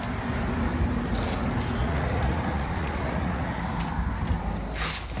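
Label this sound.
door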